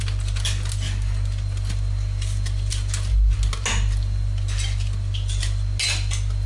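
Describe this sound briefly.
Knife blade scraping, clicking and prying against oyster shells as oysters are shucked by hand, with occasional shell clinks.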